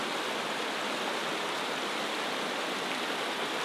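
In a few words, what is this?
stream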